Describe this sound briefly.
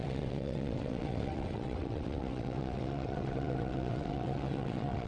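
Small gasoline go-kart engines running continuously under way, the engine pitch wavering up and down as speed changes.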